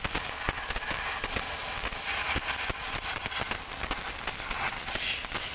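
High-pressure water jet from a pressure washer blasting a rusty rear drum brake assembly: a steady hiss of spray with crackling spatter off the metal, over a low rumble.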